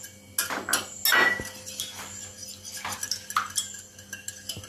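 Metal utensil clinking irregularly against a bowl while beating eggs into milk, the sharpest clink about a second in.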